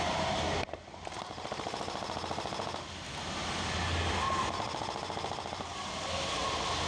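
Airsoft electric guns firing on full auto: a fast mechanical rattle of shots in a couple of long bursts of about two seconds each.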